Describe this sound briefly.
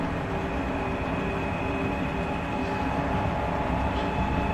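Class 465/9 Networker electric train heard on board: its GEC Alsthom GTO-VVVF traction inverter and motors whine over the steady rumble of the wheels on the track. The whine is several steady tones that slowly rise in pitch, as they do while the train gathers speed.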